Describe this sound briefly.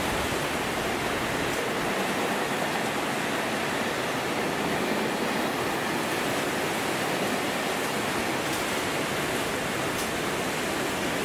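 Torrential cloudburst rain falling on a railway platform, its tracks and its canopy roof: a dense, steady rush of heavy rain.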